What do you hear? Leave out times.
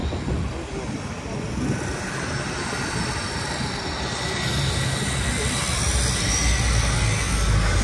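Pontoon boat's outboard motor running steadily under way, with water and wind rushing past.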